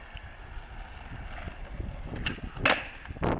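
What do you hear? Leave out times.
Skateboard wheels rolling over asphalt with a steady rumble, broken by several sharp clacks of the board hitting the road.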